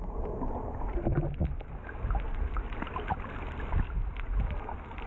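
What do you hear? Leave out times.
Muffled underwater sound through an action camera's waterproof housing as it is moved about in the sea near the surface while snorkeling: dull water rumble, sloshing and bubbling, with no treble. The level surges irregularly as the camera dips and moves.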